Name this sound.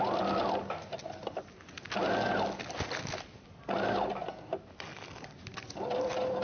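sewing machine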